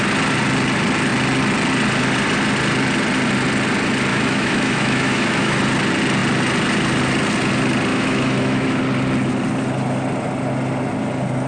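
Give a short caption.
A 1989 Murray rear-engine riding mower running steadily while bagging leaves, its engine note pulsing evenly.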